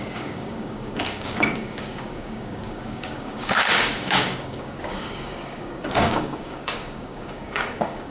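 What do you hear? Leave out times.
Refrigerator door and containers being handled: a string of sharp knocks and clacks.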